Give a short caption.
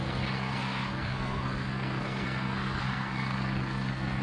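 Military turbine helicopter running close by, a steady rotor and engine drone with a high turbine whine.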